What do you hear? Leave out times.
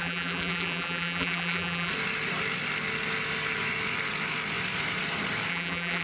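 Hyd-Mech S-23A horizontal band saw running, its blade sawing through metal stock with coolant flowing. A steady, even machine noise with a hissing edge to it.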